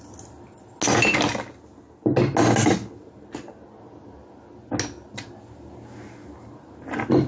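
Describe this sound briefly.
Metal hand tool and brick fragments clattering and knocking on a cluttered workbench.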